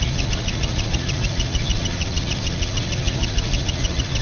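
Aquarium circulation pump running: a steady low hum with a fast, even ticking, about five or six ticks a second.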